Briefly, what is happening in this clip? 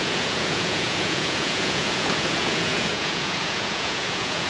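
Waterfall rushing in a steady, even hiss of falling water.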